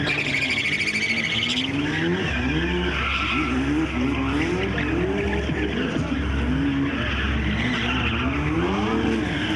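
Two drift cars sliding in tandem: the engines rev up and fall back over and over while the tyres squeal and hiss on the asphalt. A deeper engine rumble joins about two and a half seconds in.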